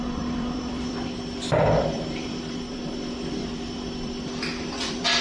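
A single sharp knock on a hard surface about one and a half seconds in, ringing briefly, and a lighter knock near the end, over a steady low hum.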